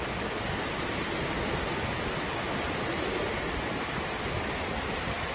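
River rapids rushing steadily over boulders and stones, a constant whitewater roar.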